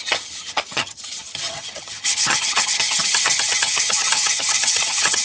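Sandpaper rubbing by hand over the primed ABS plastic body of an RC car, in rapid short back-and-forth strokes. This is guide-coat sanding to show up dents and low spots. A few handling clicks come first, and the sanding stops suddenly near the end.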